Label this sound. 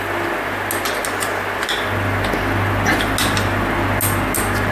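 screwdriver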